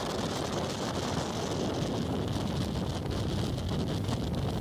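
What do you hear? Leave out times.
Steady wind rush over the microphone of a moving motorcycle, with the bike's engine and road noise from the wet pavement running underneath.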